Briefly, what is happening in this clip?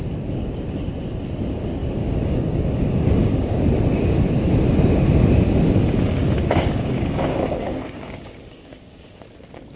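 Wind buffeting a helmet-mounted camera's microphone together with the rumble of mountain-bike tyres rolling fast over gravel singletrack, a dense low rushing noise.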